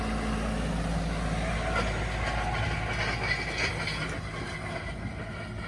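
John Deere 6130R tractor engine running steadily as it pulls a set of Cambridge ring rollers over the loose soil, with the rumble and rattle of the rollers underneath.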